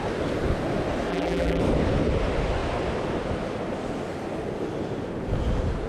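Ocean surf washing over a rock ledge, with wind buffeting the microphone, a steady noisy rush heaviest in the low end.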